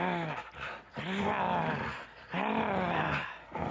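A dog growling in play while tugging a rope toy: a series of drawn-out growls, about one a second, each rising and falling in pitch.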